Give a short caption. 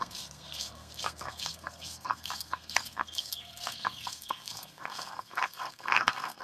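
A stone roller is rubbed back and forth over a grooved stone grinding slab (shil-nora), crushing ginger, garlic and chopped onion into paste.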